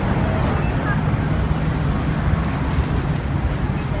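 Steady low rumble of outdoor background noise with a faint hiss, and a few faint short chirps.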